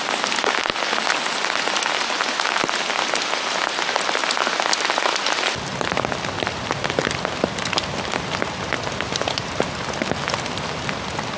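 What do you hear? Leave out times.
Rain falling: a steady patter with many scattered sharp drop ticks, some louder drops coming in small clusters.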